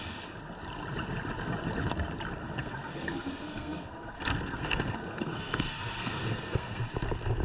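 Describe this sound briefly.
A scuba diver's regulator breathing heard underwater: several hissing inhalations and a low bubbling, crackling rumble of exhaled air.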